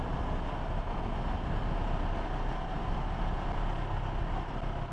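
CFMoto CLX 700 motorcycle cruising at a steady speed: its parallel-twin engine running under light throttle through the stock exhaust, mixed with steady wind and road rush.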